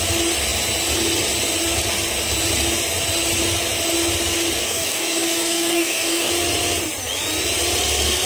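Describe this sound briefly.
Electric hand mixer running with its beaters in a bowl of eggs and sugar: a loud, steady, noisy motor drone.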